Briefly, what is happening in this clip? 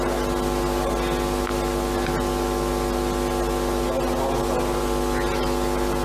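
Steady electrical mains hum from the hall's microphone and sound system.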